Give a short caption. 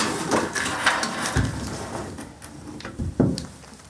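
Handling of a kitchen faucet being fitted: its supply hoses scraping down through a freshly drilled hole in a wooden countertop, with irregular knocks.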